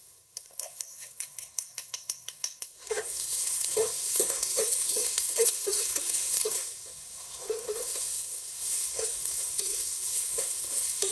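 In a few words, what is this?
frying pan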